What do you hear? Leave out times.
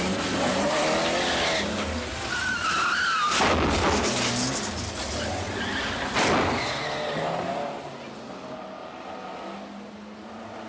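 Cars driven hard in a chase: engines revving and tyres squealing and skidding through turns.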